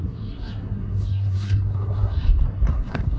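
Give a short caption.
Outdoor ambience with birds chirping over a steady low rumble.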